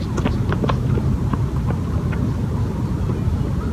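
A few light footfalls and soccer-ball touches on grass, close to the microphone, over the first second and a half, then fading as the player moves off; a steady low rumble runs underneath.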